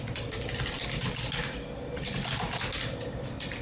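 Computer keyboard being typed on: quick, uneven key clicks, with a short pause about two seconds in.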